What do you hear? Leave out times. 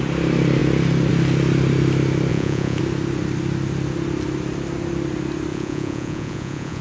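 Engine of a passing motor vehicle.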